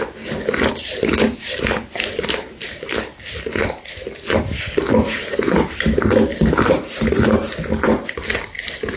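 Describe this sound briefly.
English cream golden retriever licking and grooming his paw up close: a fast, continuous run of wet licking and nibbling sounds.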